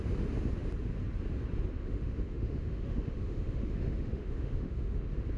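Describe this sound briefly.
Car driving at road speed: a steady, loud low rumble of wind buffeting the camera microphone and tyre noise.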